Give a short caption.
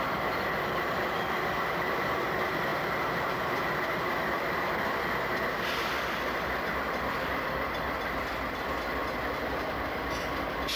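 CSX diesel freight locomotives and cars passing close by with a steady rumble and wheel noise.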